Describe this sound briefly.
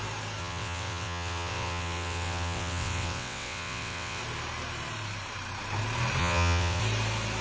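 Diesel engine of a JCB backhoe loader running steadily while it digs, the engine note swelling and easing several times as it works.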